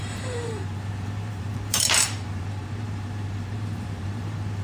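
A short, sharp clatter of a kitchen utensil against a dish, about two seconds in, over a steady low hum.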